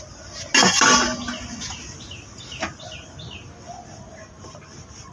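Metal kitchen utensils clinking: a steel cup and spoon knocking against a saucepan on a gas stove, with a few light clicks and then a louder clatter about half a second in that rings briefly.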